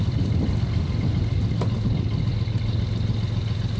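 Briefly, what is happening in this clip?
Small fishing dragger's diesel engine running with a steady low drone, with a faint steady high whine above it and wind on the microphone.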